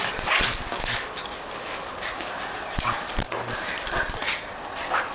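Two small dogs, a cockapoo and a Maltipoo, scuffling over a bone on a dog bed: short bursts of rustling and scrabbling, with two sharp knocks about half a second apart a little after two and a half seconds in.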